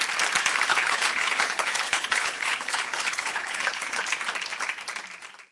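Audience applause, a dense patter of many hands clapping that slowly dies down and is cut off abruptly near the end.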